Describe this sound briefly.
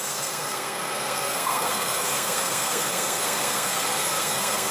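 Small automatic lathe drilling titanium alloy with high-pressure oil coolant: a steady hiss of the oil jet over the machine's running, with a few thin steady whines.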